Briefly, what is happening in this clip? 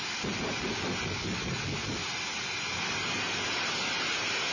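Shockwave jet truck's turbojet engines running loud, a steady jet blast with a whine that glides up and down in pitch.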